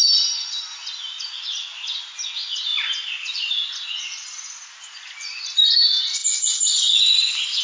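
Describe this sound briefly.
Bird singing.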